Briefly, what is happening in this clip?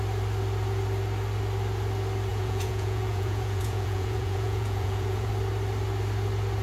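Sharp metallic clicks and taps of hand tools on a castle nut and ball-joint stud as a cotter pin is fitted and bent over.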